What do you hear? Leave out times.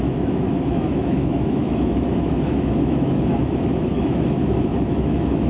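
Steady cabin roar of an Airbus A321 in flight, heard from a window seat beside the wing: its IAE V2500 engines and the airflow over the fuselage make a dense low rumble with a faint steady hum above it.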